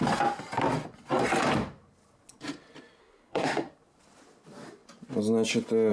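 Laminated plywood boat floor panels and aluminium profiles being shifted by hand, scraping and rubbing for about two seconds, then a single knock about three and a half seconds in.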